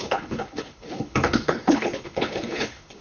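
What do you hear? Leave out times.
Peugeot 607 power-window regulator, its metal rails, cables and motor, being handled inside the bare steel door shell: irregular clacks, knocks and rattles of metal against the door panel, in short clusters with brief pauses.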